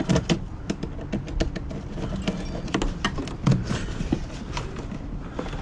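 Hand tools and engine-bay parts being handled, giving scattered sharp clicks and knocks at irregular intervals, the loudest about three and a half seconds in.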